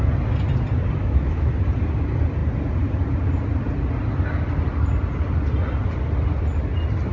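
An Indian Railways express train's blue passenger coaches rolling past at speed, their wheels on the rails making a steady rumble with faint clicks.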